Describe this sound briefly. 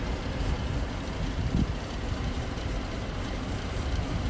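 Outdoor ambience dominated by wind buffeting the phone's microphone, a steady low rumble with distant traffic underneath, broken by a couple of brief knocks.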